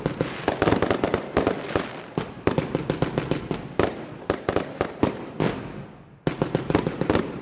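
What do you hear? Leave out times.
Aerial fireworks bursting into crackling stars.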